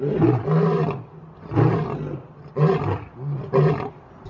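Male lion roaring: a series of short, grunting roars, about one a second, trailing off near the end.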